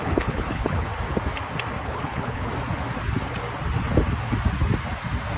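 Wind buffeting the microphone of a camera moving along with a cyclist on a road, a steady rushing noise with a fluttering low rumble.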